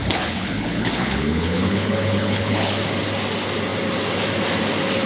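Propane forklift engine running hard as the forklift pushes into a wall, with a whine that rises about one and a half seconds in and then holds steady, and a few sharp cracks and knocks of wall material breaking. A reversing beep starts near the end.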